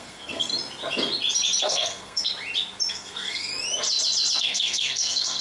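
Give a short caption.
European goldfinch singing.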